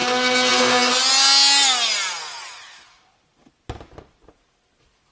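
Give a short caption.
Handheld power cutting tool running through the old fiberglass roof skin with a loud, steady whine.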